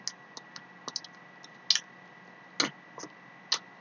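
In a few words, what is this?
chewing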